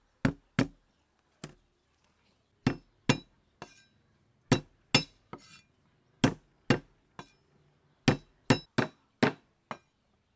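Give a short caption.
Steel cleaver chopping lemongrass stalks and pieces of a ginger-like root on a thick wooden chopping board.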